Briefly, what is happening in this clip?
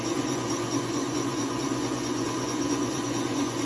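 Milling machine running with a Criterion boring head, boring out a hole in a metal plate: a steady machine hum with several held tones.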